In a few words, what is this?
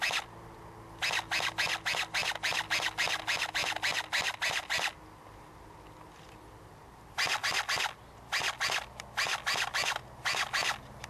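airsoft gun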